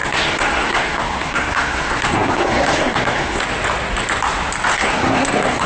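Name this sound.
table tennis ball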